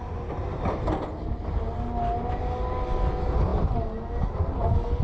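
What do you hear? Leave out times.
Caterpillar tracked excavator running as it digs rock.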